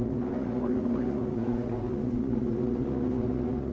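Twin piston engines and propellers of a Piper Aerostar Superstar 700 running at high power during a high-speed runway run, heard from inside the cabin as a loud, steady drone with a strong hum.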